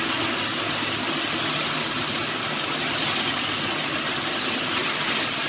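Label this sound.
welding arc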